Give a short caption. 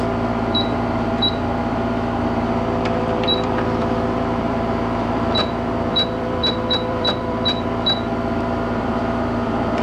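Baby Lock computerized sewing machine.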